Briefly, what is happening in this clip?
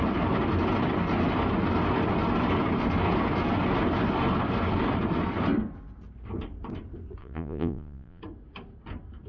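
Semitrailer landing legs being wound down with the hand crank.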